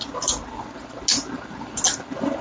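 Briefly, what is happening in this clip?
Kitten chewing and gnawing at a piece of food held in a person's fingers.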